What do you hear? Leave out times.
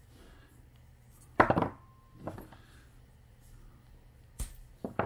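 A few sharp clicks and knocks of small objects handled on a tabletop while thread and a needle are readied for hand sewing.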